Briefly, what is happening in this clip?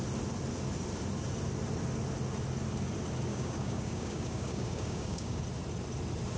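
Cessna Turbo 210's turbocharged six-cylinder engine and propeller droning steadily, heard from inside the cabin.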